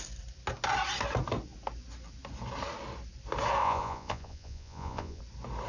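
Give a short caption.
Plastic filament spools knocking and rubbing against a 3D-printed plastic crate as they are set into it and shifted about, with scattered light clicks and short scrapes.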